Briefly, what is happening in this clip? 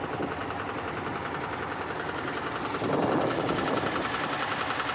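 Wooden motorboat's engine chugging rapidly and steadily.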